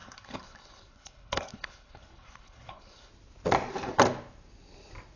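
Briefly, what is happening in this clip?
Metal lockpicking tools clicking and scraping in a brass Mila Evolution cylinder lock, in scattered short bursts.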